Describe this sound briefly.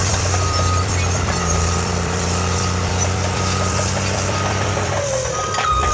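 Caterpillar D7R Series 2 bulldozer's diesel engine working under load.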